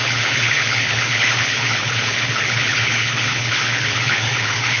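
Chicken hamonado with pineapple sizzling in a frying pan: a steady hiss over a low hum.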